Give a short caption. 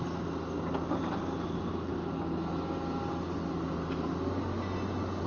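Liebherr demolition excavator's diesel engine running steadily under hydraulic load, with a few scattered knocks of debris breaking as its crusher jaws work the wall.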